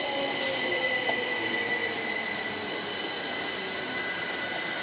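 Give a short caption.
Southern Class 377 Electrostar electric multiple unit slowing into the platform.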